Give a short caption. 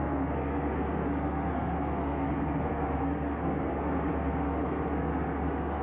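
Steady airliner cabin noise at cruise altitude: the jet engines and rushing air blend into an even drone with a strong low hum.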